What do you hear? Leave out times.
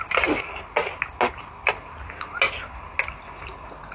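Close-miked eating sounds from chewing raw shrimp: sharp, irregular clicks and smacks, about nine of them.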